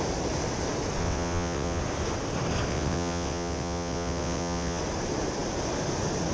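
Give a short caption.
Ocean surf washing over a rocky shoreline.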